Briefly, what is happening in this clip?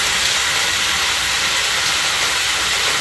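Food sizzling in a covered frying pan on the stove: a steady, even hiss.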